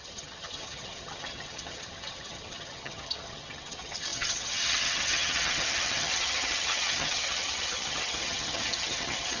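Hot oil sizzling and crackling as batter-coated, Cheetos-crumbed hot dogs deep-fry in a pan. The sizzle grows louder about four and a half seconds in, as a second hot dog is lowered into the oil.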